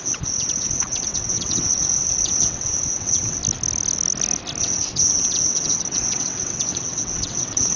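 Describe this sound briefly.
Hummingbirds flying around and feeding at feeders.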